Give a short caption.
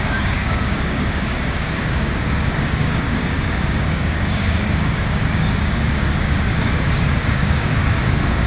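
Heavy diesel work machinery running steadily under load.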